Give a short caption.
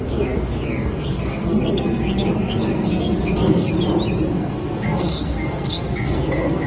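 Songbirds chirping and trilling in short repeated phrases over a steady low rumble of outdoor background noise.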